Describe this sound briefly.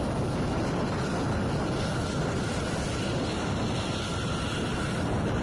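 Jet fighter engine noise from a taxiing F-16: a steady rush with a high whine that holds for most of the stretch as the jet comes closer.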